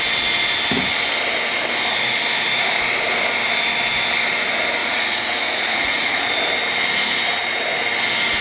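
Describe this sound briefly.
Cordless drill spinning a felt polishing wheel against a plexiglass sheet, buffing in acrylic polishing compound: a steady motor whine.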